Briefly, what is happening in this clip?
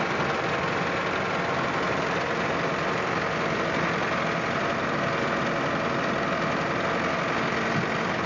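Tractor diesel engine running steadily, powering the hydraulics of a tractor-mounted backhoe as it digs sand. One brief sharp knock late on.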